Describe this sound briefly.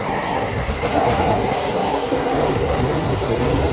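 JR Chuo Line rapid commuter trains (E233 series) running past on the tracks: a continuous running noise of wheels and motors with a steady hum.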